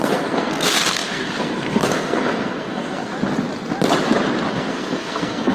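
Many New Year fireworks and firecrackers going off around at once: sharp bangs every second or two over a continuous crackling din, with a brief hiss about half a second in.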